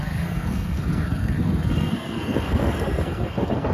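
Loud street traffic noise, with vehicles running close by in a jam. A thin, steady high tone sounds for about a second just past the middle.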